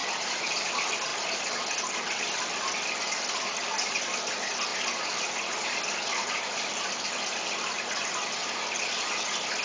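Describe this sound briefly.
Steady rush of water from a large aquarium's filtration, an even noise with no break or change.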